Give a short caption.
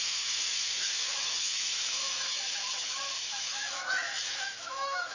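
Steam hissing from a clothes iron pressed onto a damp rag on wood veneer, steaming dents back up.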